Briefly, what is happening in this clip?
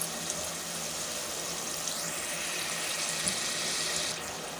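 Onion-tomato masala sizzling steadily as it fries in oil in an aluminium pot.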